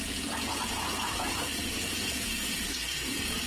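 Bathroom sink tap running steadily into the basin.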